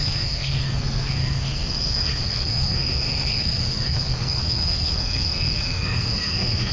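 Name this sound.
insects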